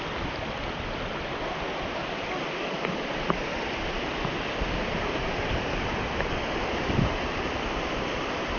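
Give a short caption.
A rocky creek rushing over stones and small cascades in a steady, even rush.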